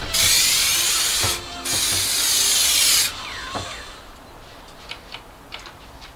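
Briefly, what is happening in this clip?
Aerosol can of spray adhesive hissing in two long sprays with a brief break between, glue going onto the board so the carpet can be stuck down. Light clicks and rustles before and after.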